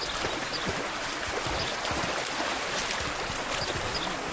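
Running water: a steady rush with a few soft, irregular splashes.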